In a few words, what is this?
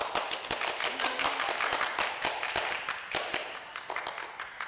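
audience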